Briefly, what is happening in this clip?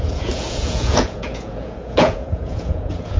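Cardboard being handled: a boxed figure is pulled out of a brown cardboard shipping box, with a short sliding scrape and a few sharp knocks.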